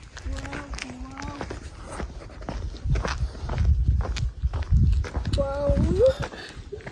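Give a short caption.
Footsteps on a paved path, with a small child's voice in short snatches.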